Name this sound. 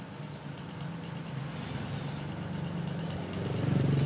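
vehicle engine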